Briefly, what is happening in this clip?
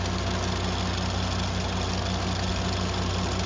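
A steady low electric hum with a fast, even flutter in it, over a faint hiss.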